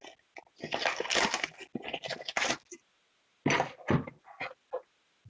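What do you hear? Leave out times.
Crinkling and tearing of the clear plastic shrink wrap as it is stripped off a sealed cardboard box of hockey cards, with the box being handled.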